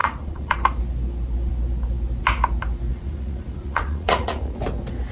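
Keys on a mechanical keyboard being pressed one at a time: about a dozen irregular clacks, the sharpest about two and a half seconds in.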